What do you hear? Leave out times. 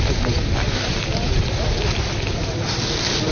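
Wind buffeting the microphone in an irregular low rumble, with indistinct voices of a crowd of people in the background.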